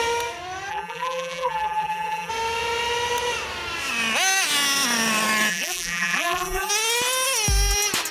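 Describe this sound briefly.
Traxxas Revo 3.3's small two-stroke nitro engine, new and still in break-in, revving high as the RC truck makes repeated speed passes. The pitch climbs as it comes close, drops sharply as it goes by, and settles to a steady lower note between runs.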